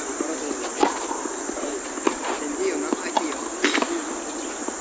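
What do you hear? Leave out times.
Tennis ball being hit back and forth with rackets.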